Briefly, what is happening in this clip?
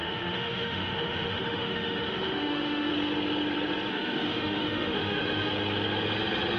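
Sound-fitted OO gauge Dapol Class 52 'Western' model playing the Howes recording of its twin Maybach diesel engines through an EM2 speaker.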